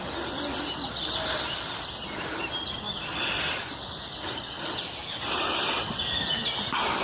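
Outdoor park ambience with faint birdsong over a steady background hiss, broken by a brief loud hiss about five seconds in.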